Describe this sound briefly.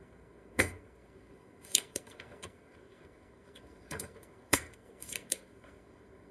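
Sharp clicks and snaps of small hand tools working the leads of a component on a circuit board being desoldered, about nine in uneven groups, over a faint steady hum.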